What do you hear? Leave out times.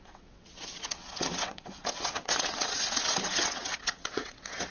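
Baking paper lining a glass bowl crinkling and rustling as open-faced sandwiches are handled and pressed into it, in several irregular spells.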